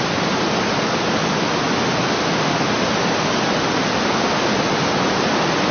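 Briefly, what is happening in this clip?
Whitewater of the Breitach river rushing over boulders at the bottom of the gorge.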